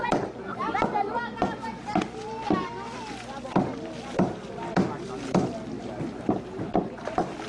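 A steady run of sharp chopping blows on wooden timbers, about a dozen, roughly one and a half a second.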